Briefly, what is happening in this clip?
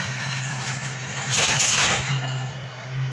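Commercial food dehydrator running with a steady hum and an even rush of fan air.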